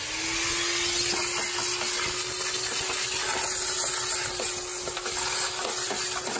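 A motor starts abruptly and spins up within about half a second, then runs at one steady pitch over loud rushing noise with scattered clicks.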